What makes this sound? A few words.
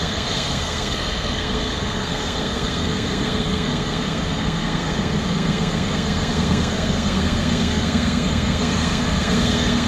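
jet airliner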